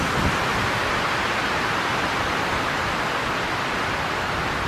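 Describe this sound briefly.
Steady rushing outdoor background noise with no bird calls or tapping standing out.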